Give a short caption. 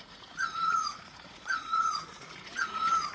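An animal's call.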